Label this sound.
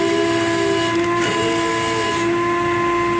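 machinery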